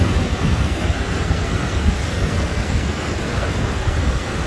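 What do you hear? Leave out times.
Small waves breaking and washing up on a sandy beach, a steady rush of surf, with a low wind rumble on the microphone.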